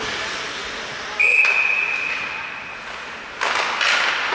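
Ice hockey referee's whistle: one long, steady blast about one and a half seconds in. Near the end comes a sudden loud scrape and clatter of skates and sticks on the ice as play resumes from a faceoff.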